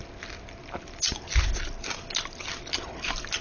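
Eating sounds: chewing and wet mouth clicks as cold noodles and vegetables from a spicy raw-fish soup (mulhoe) are eaten with chopsticks, with scattered sharp clicks and a few brief slurps.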